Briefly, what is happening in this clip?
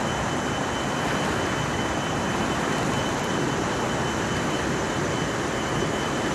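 Steady, even rush of a river running over rapids.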